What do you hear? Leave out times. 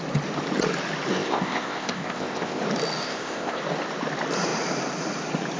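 Small sea waves washing and lapping against shoreline rocks, a steady wash of water, with a few faint short clicks.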